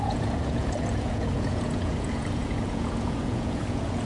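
Red-dyed water poured in a steady stream from a glass jug into a hand-made clay pot, splashing into the liquid as the pot fills, over a low steady rumble.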